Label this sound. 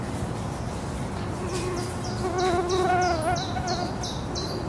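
insect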